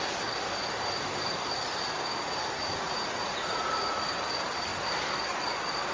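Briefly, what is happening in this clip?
An insect trilling steadily at a high pitch, in fine, even pulses, over a constant background noise.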